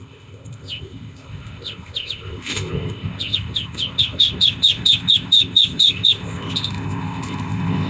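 Duckling peeping: a few scattered peeps, then a run of about a dozen loud, quick peeps, about four a second, each dropping slightly in pitch.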